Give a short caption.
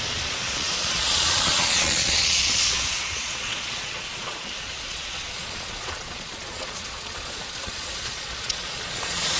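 Low rumble of a car driving on a wet road in rain, heard from inside the cabin, with a few thumps.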